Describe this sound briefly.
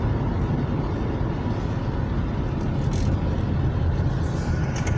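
Car cabin noise while driving on a wet road: steady tyre and engine noise.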